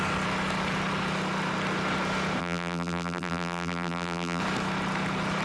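Steady engine drone with a constant low hum, over outdoor noise, unchanging throughout.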